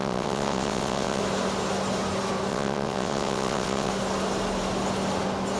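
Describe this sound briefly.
DMG Mori NLX-2500/500 CNC turning center under power while its tailstock is jogged along the bed. There is a steady, even hum with a low constant tone and a fainter higher one, and no distinct impacts.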